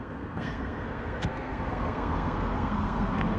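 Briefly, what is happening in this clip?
A passing road vehicle.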